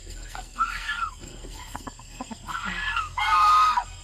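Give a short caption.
Farmyard chickens clucking and calling in many short calls, with a few louder, longer calls.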